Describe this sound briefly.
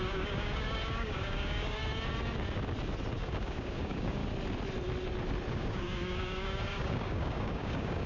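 Shifter go-kart's two-stroke engine at racing speed, its pitch climbing in four spells of hard acceleration, one of them in several quick steps as it shifts up through the gears. A steady rushing noise runs underneath.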